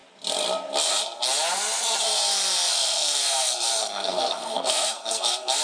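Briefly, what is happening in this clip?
2000 Honda Civic's four-cylinder engine revved repeatedly through an aftermarket 4-inch rolled-tip exhaust, very loud. It starts with a few short blips.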